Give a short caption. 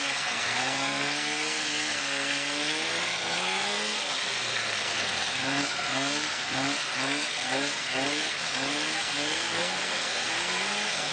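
1996 Polaris Indy snowmobile's two-stroke engine being ridden, its pitch rising and falling repeatedly with the throttle.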